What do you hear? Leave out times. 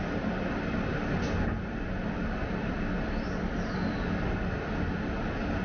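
R160 subway car running through a tunnel.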